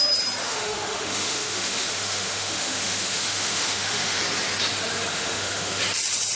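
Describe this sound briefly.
Sheet-metal laser cutting machine at work: a steady hiss with a low hum beneath it.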